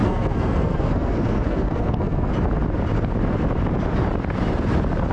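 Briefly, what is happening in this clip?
Steady wind noise on the microphone aboard a moving Hydra-Terra amphibious tour vehicle, over the constant running sound of the vehicle driving on the road.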